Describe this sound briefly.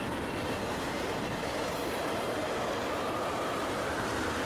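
Freight train of ethanol tank cars rolling past.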